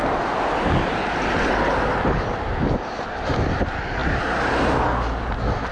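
A road vehicle passing close by: a rushing noise with a low rumble that swells about half a second in and fades near the end.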